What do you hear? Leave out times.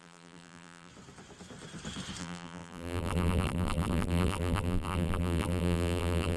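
Riding noise from a camera on a bicycle lapping a concrete velodrome track.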